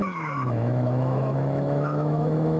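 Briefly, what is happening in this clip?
Drag-racing cars launching off the line.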